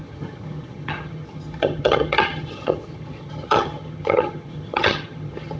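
Wooden chopping boards being set upright on a countertop and knocked against each other, giving a string of about eight irregular wooden knocks and clacks, the loudest two near the middle and near the end.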